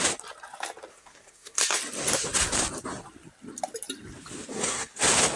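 Close rustling and scraping of the phone's microphone rubbing against a jacket as the phone is shifted in the hand, in irregular bursts, with a sharp click about one and a half seconds in.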